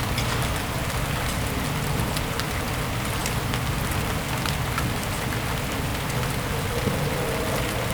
Ascolto il tuo cuore, città. I listen to your heart, city. Several chapters **SCROLL DOWN FOR ALL RECORDINGS** - Round midnight with light rain in the time of COVID19 Soundscape
"Round midnight with light rain in the time of COVID19" Soundscape
Chapter CIII of Ascolto il tuo cuore, città, I listen to your heart, city
Monday, June 8th – Tuesday June 9th 2020. Fixed position on an internal terrace at San Salvario district Turin, ninety-one days after (but day thirty-seven of Phase II and day twenty-four of Phase IIB and day eighteen of Phase IIC) of emergency disposition due to the epidemic of COVID19.
Start at 11:42 p.m. end at 00:01 a.m. duration of recording 19'22''.
8 June 2020, 23:42